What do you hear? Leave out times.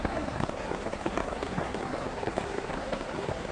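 Heavy rain falling steadily, drops splashing on a plastic bucket lid.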